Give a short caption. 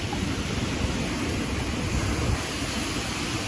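Steady wind rumble on the microphone over the constant wash of sea surf.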